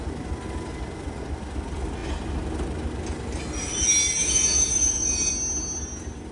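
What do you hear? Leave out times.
Class 37 diesel locomotive's English Electric V12 engine running with a steady low rumble as the train moves slowly on the rails.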